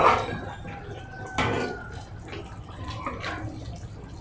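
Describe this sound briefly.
A spoon serving thick mole from a glazed clay cazuela onto a plate: a few scrapes and knocks against the pot and wet plops of sauce.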